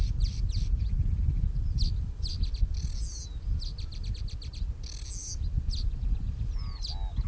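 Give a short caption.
Wind rumbling on the microphone in open grassland.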